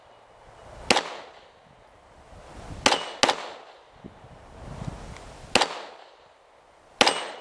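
Six pistol shots, unevenly spaced, with two quick pairs among them. A few are followed by a brief high ring of steel plates being hit.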